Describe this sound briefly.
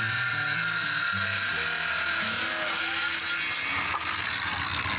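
Circular saw starting up and cutting through a thin plywood strip.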